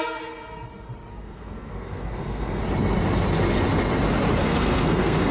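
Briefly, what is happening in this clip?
WDG3A ALCo diesel locomotive running light: its engine rumbling as it approaches.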